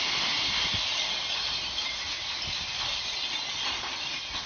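Glass bottles pouring from an opened bottle bank into a lorry's open body: a loud, continuous rushing crash of tumbling, breaking glass, easing slightly near the end.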